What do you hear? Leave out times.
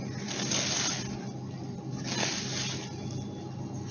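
Spoon stirring a thick, wet scone dough of self-raising flour, lemonade and cream in a bowl.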